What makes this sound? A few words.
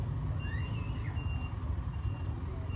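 truck reversing alarm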